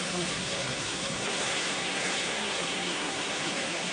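Disneyland Railroad steam train at a station: a steady rumble with hiss over it, the hiss growing louder about one and a half seconds in.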